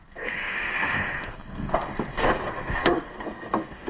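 Rustling and handling noise, with a few sharp knocks and clicks scattered through it; the loudest knock comes about three seconds in.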